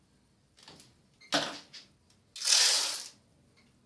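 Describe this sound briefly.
Plastic diffuser sheets of an LED TV backlight being handled and pressed flat: a few short crinkles and rustles.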